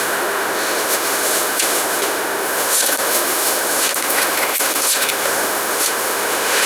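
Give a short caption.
Small kindling fire of burning tissue and thin dry twigs crackling.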